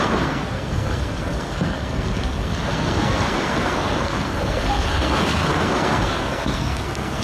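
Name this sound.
waves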